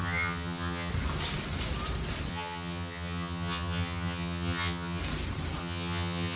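Bacon, a fried egg and bologna slices sizzling faintly on a Blackstone flat-top griddle, with scattered small crackling pops and one sharper pop just under five seconds in.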